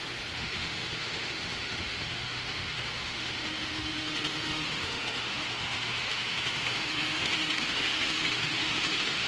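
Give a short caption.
HO scale model commuter trains running on sectional track.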